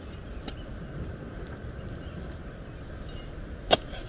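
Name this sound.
chopping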